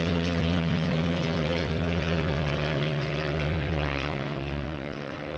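Steady low drone of a propeller aircraft engine passing overhead, easing off a little near the end.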